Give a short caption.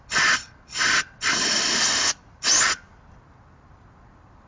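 Compressed-air blowgun fired in about six short hissing blasts into a grease-fitting passage on an old disc plow, two of them with a brief rising whistle. The air goes through the passage and blows old grease out at the top, a sign that the passage is clear.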